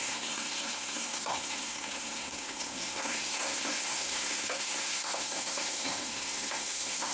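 Chopped onions sizzling in hot oil in a stainless steel kadai, a steady frying hiss. A metal ladle stirs them, scraping and knocking against the pan several times, with a sharper knock near the end.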